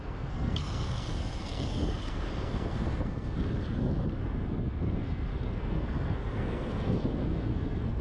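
Wind buffeting the microphone at downhill-skateboarding speed, over a steady low rumble of skateboard wheels rolling on asphalt. About half a second in, a high hiss rises over it for about a second and a half.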